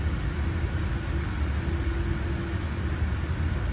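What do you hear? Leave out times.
Boeing 787-8 jet engines idling on the ground, heard as a steady low rumble inside the cabin with a few faint steady tones.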